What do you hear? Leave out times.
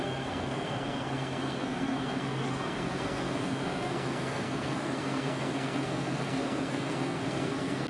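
LA Metro light rail train pulling into an underground platform: a steady rumble of wheels and motors.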